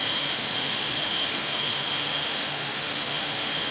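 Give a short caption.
Corded electric hair clippers running with a steady buzz as they cut short hair close to the scalp.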